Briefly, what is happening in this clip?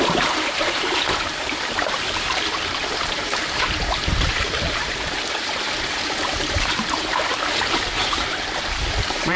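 Shallow water trickling and splashing.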